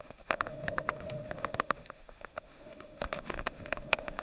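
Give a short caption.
Underwater sound picked up by a submerged camera over a coral-rubble seabed: a steady hum with a dense, irregular crackle of sharp clicks and occasional low rumbling swishes of moving water.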